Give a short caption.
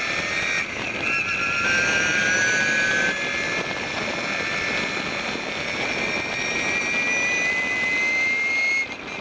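Maserati Barchetta race car's twin-turbo V6 running hard on track. Its pitch climbs again and again as it pulls through the gears.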